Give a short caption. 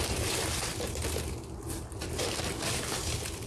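Korean red chili powder (gochugaru) being spooned into a stainless steel bowl of liquid seasoning.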